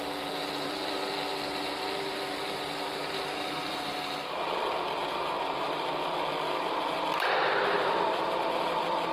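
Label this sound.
radiator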